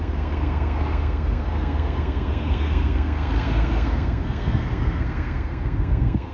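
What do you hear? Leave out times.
Outdoor city ambience: a low rumble of wind on the microphone over distant traffic.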